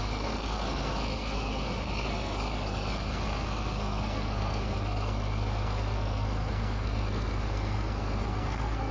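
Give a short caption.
Engine of a customised tracked crawler machine running steadily, loud and even, with a strong low rumble.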